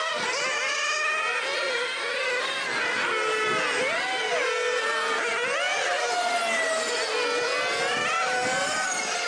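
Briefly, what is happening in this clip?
Several 1/8-scale nitro on-road RC race cars' small two-stroke glow engines running hard, their high-pitched whine rising and falling over and over as they accelerate and lift through the corners. Several engines overlap at different pitches.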